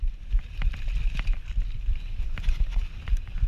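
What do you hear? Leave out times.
Mountain bike riding fast down a dirt trail: wind buffets the microphone with a constant low rumble over tyre noise, and the bike gives frequent clattering knocks and rattles over bumps.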